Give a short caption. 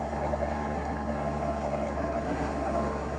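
A 2002 Polaris Sportsman 700 ATV's engine runs steadily under load while the ATV plows snow, its pitch shifting up and down a few times with the throttle.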